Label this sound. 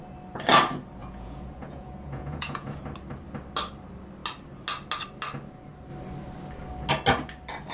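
spoon and bowls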